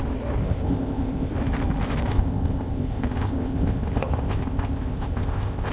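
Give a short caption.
Wind buffeting an action camera's microphone on a moving mountain bike: a steady low rumble broken by scattered short clicks and knocks.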